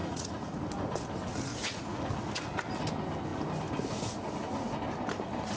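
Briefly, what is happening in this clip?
A steady rumbling din with many short, irregular clacks and knocks throughout.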